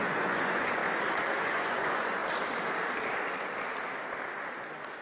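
Audience applauding in a large hall, the clapping steadily fading away.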